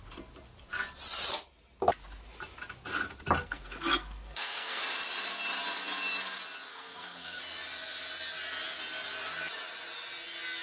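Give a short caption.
Irregular knocks and scrapes of a steel bar and tape measure being handled on a wooden bench.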